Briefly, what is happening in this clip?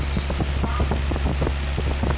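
An electric fan's airflow buffeting the microphone: irregular rumbling gusts over a steady low hum.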